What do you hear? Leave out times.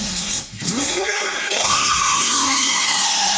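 Handheld cut-off grinder cutting a slit into the old wheel bearing race stuck on the hub.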